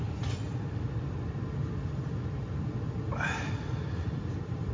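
Steady low rumble of a running gas furnace and its blower fan, with a short high sliding sound about three seconds in.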